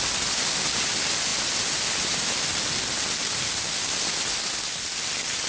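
Heavy rain pouring steadily, splashing onto a paved courtyard floor.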